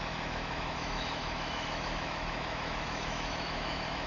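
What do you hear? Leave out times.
A freight train's wagons rumbling away.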